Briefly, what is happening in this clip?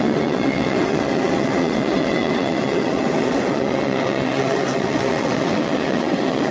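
Freight cars of a manifest train rolling steadily past, a continuous loud rumble of wheels on rail.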